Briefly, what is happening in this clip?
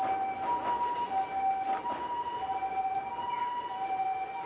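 Ambulance siren sounding a two-tone pee-paw.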